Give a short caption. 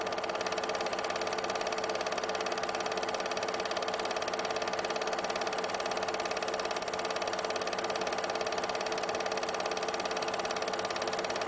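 8mm film projector running during the film's transfer: a steady, unchanging mechanical hum.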